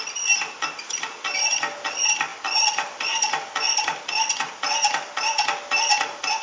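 Low-temperature-difference Stirling engine with a brass flywheel running on a glass of hot water, its piston and linkage clicking in an even rhythm about three times a second, each click with a brief high ring.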